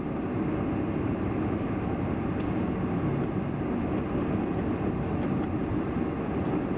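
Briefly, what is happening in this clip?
Steady cabin noise inside a Boeing 747 as it taxis, the engines running at low power.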